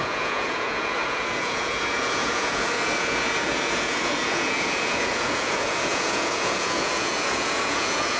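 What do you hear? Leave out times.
Hydraulic press-type die spotting machine running under power as its platen and table move.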